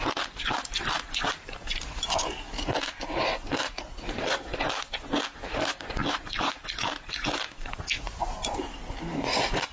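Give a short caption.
Passion fruit seeds crunched between the teeth in close-up.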